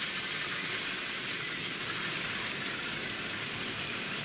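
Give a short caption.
Hornby Dublo Co-Co diesel-electric model locomotive running on its track pulling a rake of wagons: a steady motor whir with wheel and track rattle, getting slightly louder and softer a few times as the train moves round the layout.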